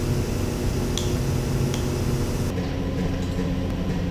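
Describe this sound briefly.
Steady hum of industrial machinery with a few faint clicks.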